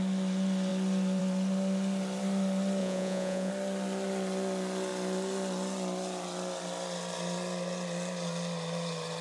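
Dodge Ram pickup's Cummins inline-six diesel held at full throttle under heavy load as it drags a truck-pulling sled. A loud, steady engine drone whose pitch sags slowly as the sled's weight builds toward a full pull.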